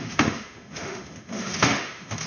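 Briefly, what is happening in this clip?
Wooden drawers of a chest of drawers being pulled open and pushed shut by hand.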